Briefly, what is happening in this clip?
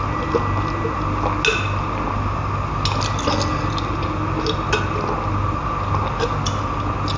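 Mouth sounds of eating white-fleshed dragon fruit and drinking from a glass: soft chewing with scattered small clicks over a steady low hum.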